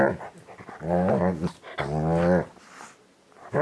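Rough collie vocalizing in a series of warbling, grumbling moans: one fading out at the start, two longer ones in the middle and a short, louder one near the end.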